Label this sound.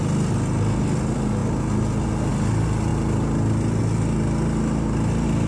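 off-road vehicle engine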